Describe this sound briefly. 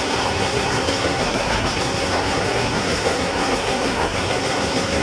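Air spray gun hissing steadily as it sprays paint onto a car bumper, with a faint steady mechanical hum beneath it.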